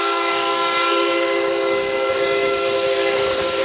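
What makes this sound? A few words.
steam whistle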